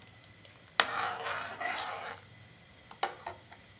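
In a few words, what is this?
spoon stirring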